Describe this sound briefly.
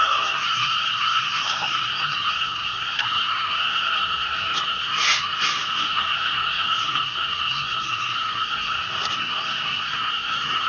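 Steady chorus of frogs calling, a dense, even drone in two bands. A few light knocks and taps come through it, from boards and a steel square being handled.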